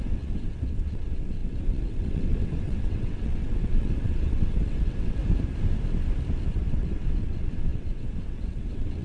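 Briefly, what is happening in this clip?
Airflow buffeting the action camera's microphone during a tandem paraglider flight: a steady, low rumble of wind noise.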